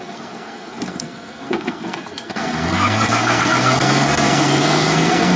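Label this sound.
SUV engine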